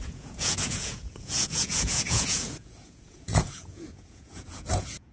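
Chinese kitchen cleaver scraping scales off a small fish on a wooden cutting board in a run of quick strokes, followed by two sharp chops of the blade against the board, the second near the end.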